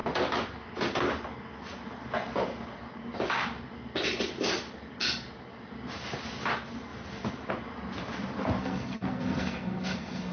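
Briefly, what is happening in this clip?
Whirlpool WFO3P33DLXUK dishwasher running mid-wash.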